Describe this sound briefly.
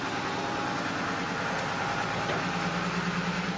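Fire engine's diesel engine running as the truck pulls away close by. After a sudden cut it gives way to a quieter, steady engine hum.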